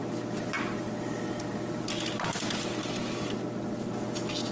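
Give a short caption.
Bose Wave II's slot-loading CD mechanism ejecting a disc, heard as a few faint clicks and knocks as the disc is pushed out, taken out and set down.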